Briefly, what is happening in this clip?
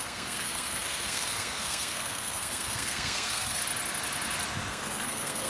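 Outdoor evening ambience.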